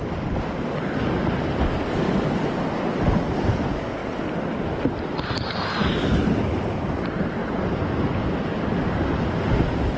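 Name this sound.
river rapids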